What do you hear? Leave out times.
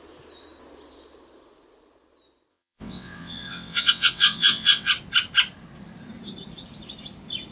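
Middle spotted woodpecker pecking at a wooden feeder.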